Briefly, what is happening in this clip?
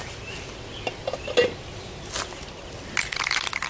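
Aerosol spray paint can being shaken.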